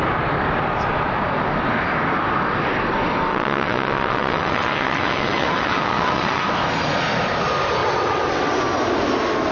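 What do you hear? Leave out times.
Airbus A330-200 jet airliner on final approach.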